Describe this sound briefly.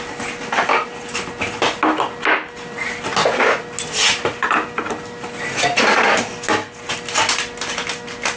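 Plywood parts being handled, set down and knocked against the cabinet while corner blocks are glued and clamped on: irregular wooden knocks and clatters.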